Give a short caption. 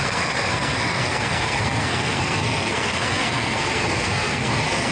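Steady, faint outdoor background hiss, with a few faint short high-pitched chirps and a couple of small clicks.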